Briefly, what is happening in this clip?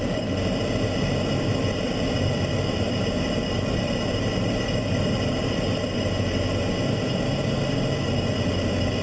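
Transall C-160's two Rolls-Royce Tyne turboprop engines running steadily in cruise, heard inside the cockpit: a constant loud low drone with several steady whining tones over it.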